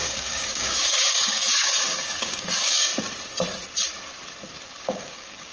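Wooden spoon stirring and scraping an onion-tomato masala frying in oil in a stainless steel pot, over a sizzling hiss. There are a few sharp taps in the middle, and the sizzle settles quieter near the end.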